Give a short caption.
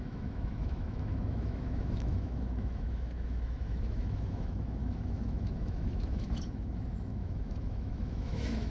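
A car being driven, its engine and road noise making a steady low rumble.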